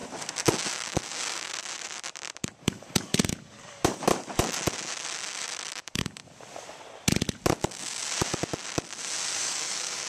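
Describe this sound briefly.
Aerial fireworks going off in rapid succession.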